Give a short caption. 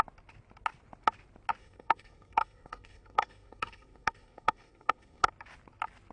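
Footsteps walking along a path.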